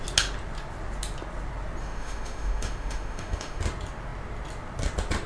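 Utility knife cutting through the stitched seam of a baseball cap's visor: faint, irregular little snicks as the threads give, with a quicker cluster a little before the end.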